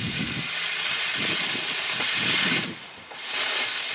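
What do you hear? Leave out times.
Nova Fireworks Street Wheel spinning wheel firework hissing loudly as its drivers burn and spray sparks.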